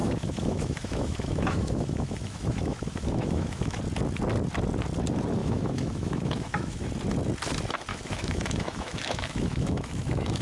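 Mountain bike riding over rough trail ground: wind buffeting the camera microphone as a steady rumble, with the bike rattling and knocking over stones and roots throughout.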